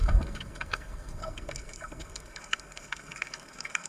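Underwater sound picked up by a submerged camera: a dense, irregular crackle of sharp clicks, with a low rumble of moving water that thumps loudly about a third of a second in and dies away after about three and a half seconds.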